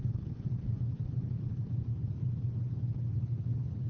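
Steady low hum of classroom room noise, with no other distinct sound.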